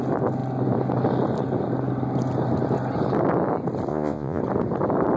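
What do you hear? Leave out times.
Wind buffeting the microphone over choppy water.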